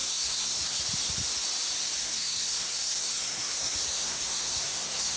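Steady high-pitched outdoor hiss, with short gusts of wind buffeting the microphone about a second in and again near the end.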